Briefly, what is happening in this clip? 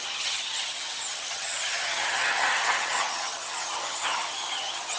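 Corded Makita electric chainsaw cutting through a thick wooden slab.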